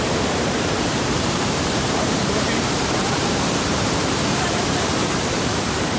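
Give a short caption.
Loud, steady rush of a large waterfall at close range, Iguazu Falls water pouring down in an even, unbroken roar.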